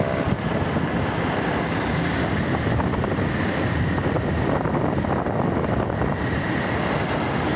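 Wind rushing over the microphone of a motorcycle being ridden at speed, with the bike's engine running steadily underneath.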